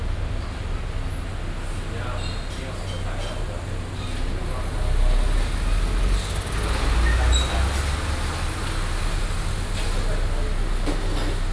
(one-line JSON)
{"title": "Taipei, Taiwan - In the restaurant", "date": "2012-06-04 17:53:00", "description": "In the restaurant, Sony PCM D50 + Soundman OKM II", "latitude": "25.03", "longitude": "121.52", "altitude": "15", "timezone": "Asia/Taipei"}